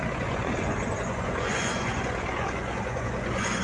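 Diesel tractor engines running loud as the tractors are driven hard, with a steady low rumble and two louder surges, about two seconds in and near the end.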